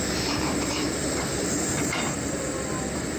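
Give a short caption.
Caterpillar hydraulic excavator's diesel engine running steadily under load as it digs.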